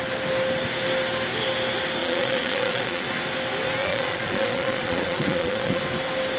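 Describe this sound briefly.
Steady, even roar of a power plant with a constant hum running through it.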